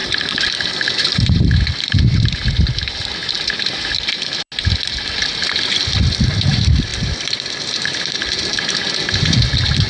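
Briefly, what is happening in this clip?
Sea water heard through a camera held underwater: sloshing and gurgling surges with a constant fine crackle of tiny clicks.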